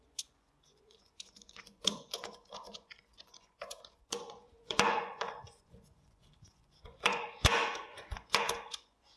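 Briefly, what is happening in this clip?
Bit screwdriver turning out the cross-head screws of a pistol-type nail gun's grip panel.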